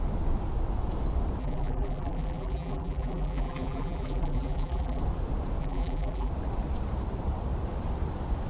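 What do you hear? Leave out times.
Nature ambience: small birds chirping in short high calls over a steady low rumble.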